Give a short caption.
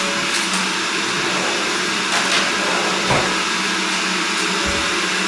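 A household appliance motor running steadily with a low hum and a hiss.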